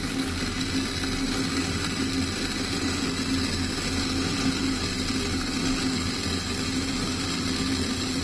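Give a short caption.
Electric potter's wheel motor running steadily with a metal tool cutting into the clay of the spinning pot.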